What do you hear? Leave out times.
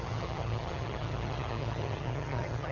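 A narrowboat's diesel engine running at low revs while the boat is manoeuvred into a canal lock.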